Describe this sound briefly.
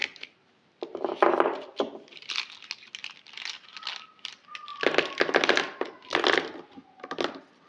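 A handful of plastic Maped felt-tip markers clattering and clicking against each other as they are shuffled in the hands and laid out on paper, in repeated bursts of rattling taps.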